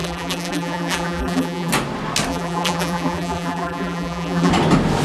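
Schindler hydraulic elevator car travelling upward: a steady low hum of the ride, with a few sharp clicks and rattles in the first half.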